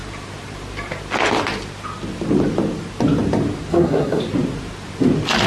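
Scrapes and knocks of rusted metal as a hand works at the corroded fire-tube plugs on an old boiler's front plate. There is a sharp scrape about a second in, then a few dull knocks, and a louder scraping clatter near the end.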